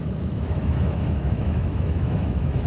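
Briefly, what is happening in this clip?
Steady road noise inside a car cruising on a motorway: a deep tyre and wind rumble with a hiss on top.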